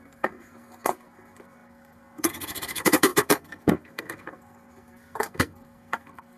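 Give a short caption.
Scattered clicks, knocks and small rattles of hands and tools working on a wooden cabinet filler strip.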